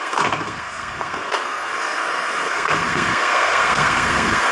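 Four sharp clicks at irregular gaps of a second or more, over a steady background hiss.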